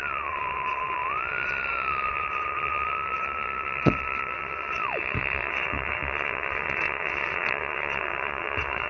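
Icom IC-705 receiver audio in USB mode tuned onto the QO-100 satellite beacon: a whistle tone that glides up, dips, then holds steady over the receiver's hiss, and drops away in pitch about four and a half seconds in as the dial moves off the beacon, leaving only hiss. A single sharp click about three and a half seconds in.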